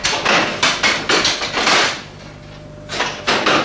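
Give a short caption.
Levers of a mechanical signal box lever frame being worked: a long, irregular run of sharp metallic clacks and clunks, often in pairs, as levers are thrown and their catches drop into place. This is a route being set: points and a lock bar reversed and signals cleared for a light engine.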